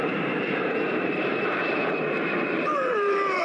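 A crowd cheering a slam dunk: a loud, steady wall of voices, with a few falling cries standing out near the end.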